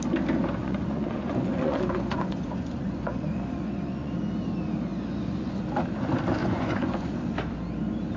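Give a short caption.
JCB 3DX backhoe loader's diesel engine running steadily under hydraulic load as the backhoe arm swings and digs, with scattered knocks and clatters of the bucket against stones and soil.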